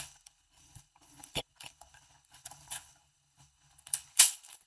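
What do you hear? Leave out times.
Card stock being scored and turned by hand: scratchy scrapes and light taps.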